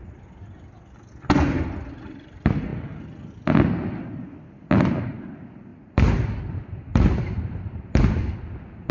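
Aerial firework shells bursting in a fireworks display: eight sharp bangs, the first about a second in and then roughly one a second, each followed by a rolling echo that fades away.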